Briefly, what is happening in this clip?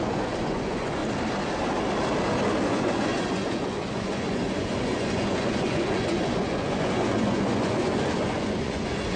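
Freight cars of a long CSX mixed freight train rolling past.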